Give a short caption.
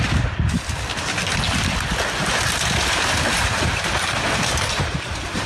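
Excavator grapple crunching into the wreckage of a wood-frame house.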